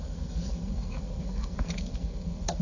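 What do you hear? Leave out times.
A person chewing a mouthful of chili, with a few light clicks of a metal spoon against the plate over a low steady hum.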